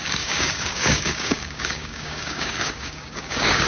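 Packaging crinkling and rustling as it is unwrapped by hand. It comes in uneven bursts, loudest about a second in and again near the end.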